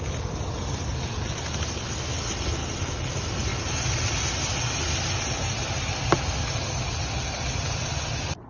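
Beef steak sizzling as it sears: a steady hiss with one sharp pop about two-thirds of the way in, cutting off suddenly near the end.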